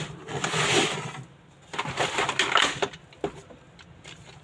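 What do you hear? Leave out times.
Cardboard box and plastic packaging being handled, with rustling and scraping.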